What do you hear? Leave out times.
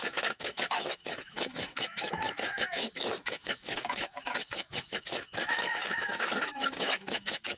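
Metal ladle-spatula scraping and stirring dry grains in a hot wok: quick, repeated scrapes of metal on the pan with the grains rustling, as the grains are dry-roasted until dark for grain coffee.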